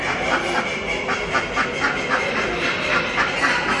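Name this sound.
duck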